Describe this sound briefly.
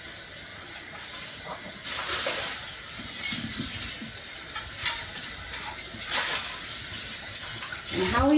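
Kitchen tap running into a sink while a loaf pan is washed by hand.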